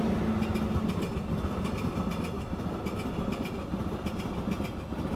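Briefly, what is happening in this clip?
Passenger train passing at speed, its wheels clattering on the rails: a steady rumble with many fast clicks.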